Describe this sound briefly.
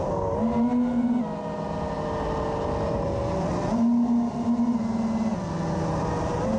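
Electric motors and propellers of an FPV drone, heard through its onboard camera.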